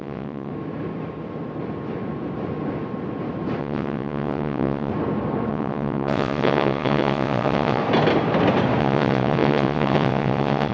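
Elevated subway train running: a steady rumble with a faint steady whine, which about six seconds in grows louder into a rapid clatter of wheels over the rails.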